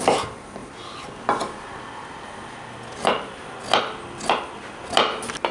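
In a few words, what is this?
knife chopping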